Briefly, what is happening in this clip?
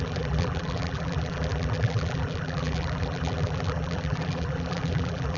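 Rolls-Royce Merlin XX V12 aero engine running steadily on a ground test rig, exhausting through its saxophone-style exhaust stacks.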